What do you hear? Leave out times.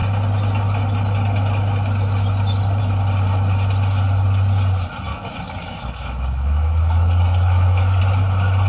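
Heavy diesel engine of an earthmoving machine working hard with a deep steady drone.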